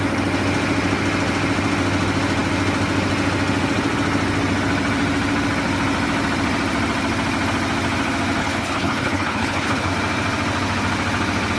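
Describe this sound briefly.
DAVY MF-50 mini CNG compressor running loaded with its cooling fan on, a steady mechanical hum.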